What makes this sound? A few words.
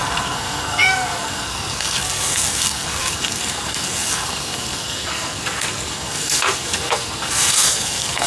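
toy bird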